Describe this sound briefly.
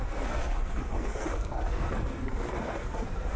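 Small splashes, knocks and rustling around a kayak on the water, over a low rumble of wind and handling on the camera's microphone.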